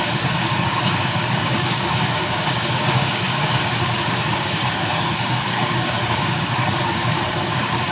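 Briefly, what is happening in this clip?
Steady, even noise from a gas stovetop in use, with chicken cooking in a grill pan over lit burners. It holds constant throughout.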